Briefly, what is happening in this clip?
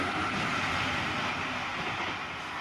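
A DB Class 112 electric locomotive hauling regional express coaches passes through without stopping.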